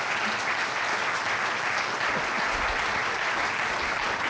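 Audience applauding steadily: many hands clapping at once in a large hall, welcoming a speaker to the lectern.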